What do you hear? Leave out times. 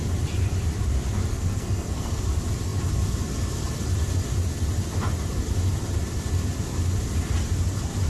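Jacuzzi jets running: a steady churning of bubbling water over a low pump rumble.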